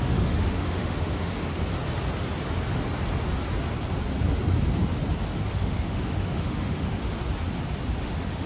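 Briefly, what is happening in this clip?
Torrential rain pouring down in a thunderstorm: a steady, dense rush of rain with a low rumble underneath.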